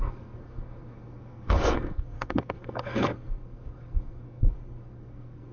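Knocks and handling noise: a sharp knock about two seconds in, then a quick run of clicks and rustles, and a second single knock later on.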